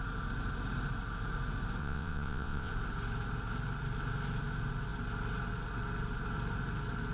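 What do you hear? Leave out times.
Motorcycle engine running steadily at cruising speed, heard from on the bike.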